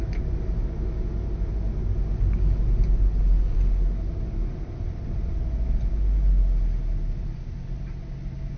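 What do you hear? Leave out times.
Cabin sound of a 2016 VW Golf VII GTI Performance's 2.0-litre turbocharged four-cylinder engine pulling steadily at country-road speed, under a deep rumble of tyres and road.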